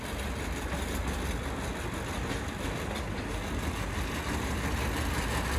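Miniature railway locomotive's engine running as the train rolls slowly past, a steady rumble that grows slightly louder as it nears.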